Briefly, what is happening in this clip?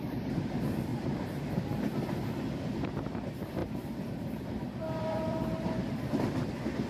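Train running along the track, heard from aboard: a steady rumble of wheels and carriages.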